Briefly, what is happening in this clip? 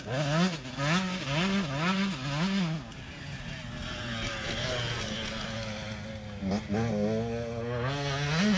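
Two-stroke enduro motorcycle, a Beta RR 300, ridden on a dirt track with the engine revving up and down in quick surges as the throttle is worked.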